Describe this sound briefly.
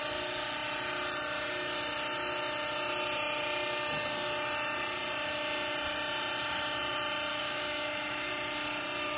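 Vertical hydraulic rag baler's motor and pump running with a steady hum.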